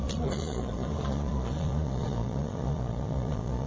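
Airliner's jet engines running at taxi idle, a steady low hum heard inside the passenger cabin, with a couple of brief clicks early on.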